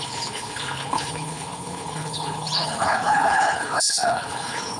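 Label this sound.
rooster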